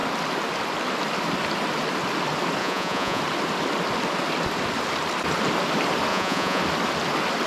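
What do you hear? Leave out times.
Fast-flowing river water rushing in a steady, even wash of noise.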